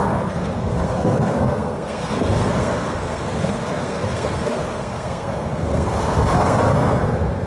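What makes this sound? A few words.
sea waves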